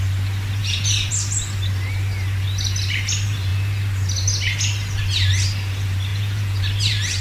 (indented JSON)
{
  "title": "Unnamed Road, Břeclav, Česko - Forest sounds",
  "date": "2020-03-23 16:36:00",
  "description": "Spring, forest, bird sounds",
  "latitude": "48.77",
  "longitude": "16.85",
  "altitude": "159",
  "timezone": "Europe/Prague"
}